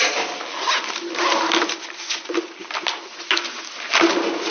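Rustling and handling noises as papers and belongings are gathered up, with three sharp knocks in the second half, the last one the loudest.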